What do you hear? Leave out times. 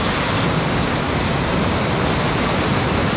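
Floodwater pouring over a dam spillway: a loud, steady rush.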